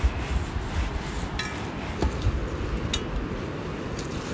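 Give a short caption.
Large knife slicing cooked doner meat off a skewer: soft cutting and rubbing noises.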